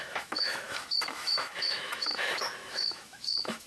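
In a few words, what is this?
cricket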